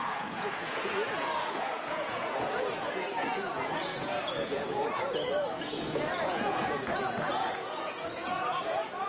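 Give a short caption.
A basketball being dribbled and bouncing on a hardwood gym floor during game play, with many voices echoing in the large gymnasium.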